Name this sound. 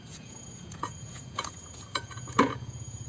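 chicken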